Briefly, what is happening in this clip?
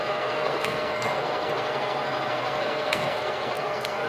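KNUTH KBF 50 drill-milling machine running: a steady motor and gear whine with a few faint clicks.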